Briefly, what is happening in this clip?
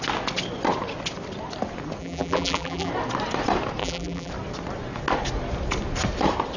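Tennis balls being struck by rackets and bouncing on a hard court during play, a run of sharp, irregularly spaced pops.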